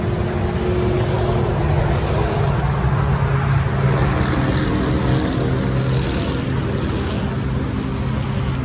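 Road traffic at a railroad crossing: cars drive over the tracks with engine and tyre noise, which swells as a car passes partway through.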